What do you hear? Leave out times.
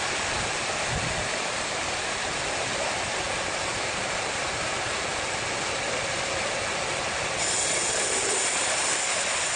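Large horizontal band sawmill running its blade lengthwise through a big hardwood log.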